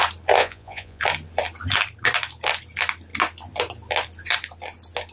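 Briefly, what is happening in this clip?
Close-up crunching and chewing of dry, brittle white sticks: a fast run of crisp crunches for most of the time.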